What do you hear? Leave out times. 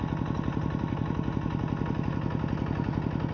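Kubota RT120 single-cylinder diesel engine on a two-wheel walking tractor, running steadily as it works through a flooded, muddy rice paddy.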